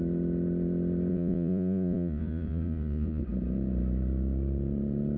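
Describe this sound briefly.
Race motorcycle's engine, heard up close from a camera mounted on the bike, running at low revs as it rolls slowly.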